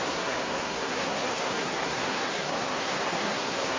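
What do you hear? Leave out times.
Steady rush of a fast river running over rocky rapids.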